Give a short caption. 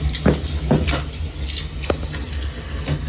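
Crackling log fire from a fireplace video playing on a TV: irregular small pops and snaps over a low steady hum.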